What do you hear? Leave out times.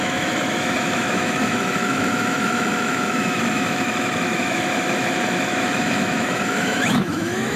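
WLtoys K989 remote-control drift car's small electric motor and gears whining steadily under throttle, picked up close by a camera mounted on the car.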